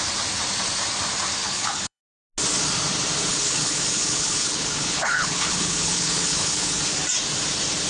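Steady hum and hiss of a CNC hydraulic busbar cutting and punching machine running. It drops out for a moment a little over one and a half seconds in. There is a short squeak a little past halfway and a brief sharp hiss near the end.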